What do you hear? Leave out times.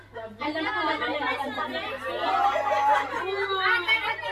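Several women talking over one another in lively chatter, with laughter.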